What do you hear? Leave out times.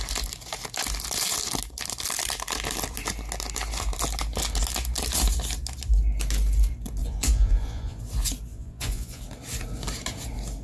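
Foil wrapper of a Pokémon booster pack being torn open and crinkled by hand.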